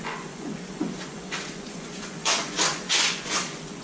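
A man nosing a glass of scotch: four short sniffs in quick succession about halfway through, the third the loudest, after a few faint soft sounds.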